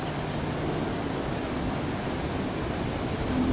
Lithuania, Klykiai, wind in the bottle
on a hill, wind singing in the empty bottle
10 June 2011, ~15:00